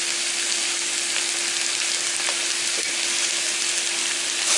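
Chopped onion, carrot and pepper with tomato paste sizzling steadily in oil in a frying pan, over a faint steady hum, with a single light click about three seconds in.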